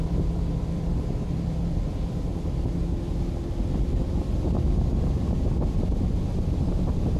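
Speedboat engine running at low speed, a steady drone, with wind buffeting the microphone, getting a little louder and gustier toward the end.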